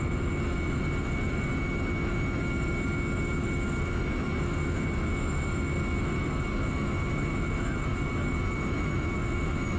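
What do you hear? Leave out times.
Huey (Bell UH-1) helicopter's turbine engine running steadily on the ground, heard from inside the open cockpit: a constant high whine over a steady low rumble.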